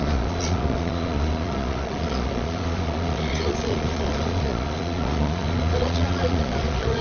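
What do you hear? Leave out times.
Cabin sound of a Wright GB Kite Hydroliner hydrogen fuel-cell double-decker bus under way: a steady low rumble from road and running gear, with a thin steady whine on top. Faint voices of other passengers come and go.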